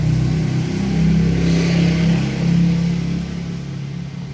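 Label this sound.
road traffic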